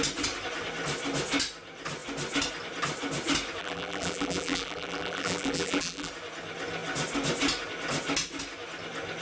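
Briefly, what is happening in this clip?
Homemade double-expansion four-stroke engine converted from a two-cylinder air compressor, running on test with a rapid mechanical clatter over a steady hum.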